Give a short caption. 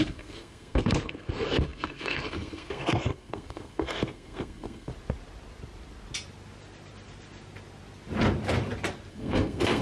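Rustling clothes and scattered knocks and thumps from someone getting dressed and handling things.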